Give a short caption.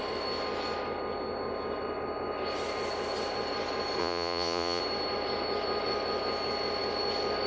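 Diesel locomotive engine running steadily.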